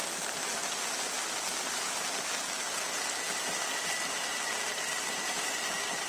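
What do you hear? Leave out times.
Heavy rain pouring down on a flooded street and lawns, a steady hiss.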